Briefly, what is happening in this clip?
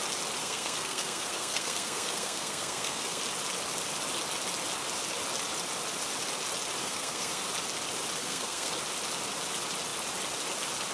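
Steady rain falling: an even, unbroken hiss of rainfall.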